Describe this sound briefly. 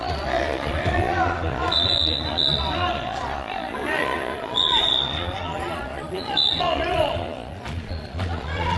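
Basketball being dribbled on a hardwood gym floor during play, the bounces ringing in a large hall, over constant voices from players and spectators.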